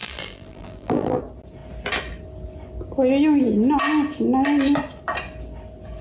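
Metal spoon clinking against a glass spice jar and a ceramic bowl in a few separate taps, one with a short ring, as seasoning is knocked out. In the middle comes a louder wavering pitched sound lasting about two seconds.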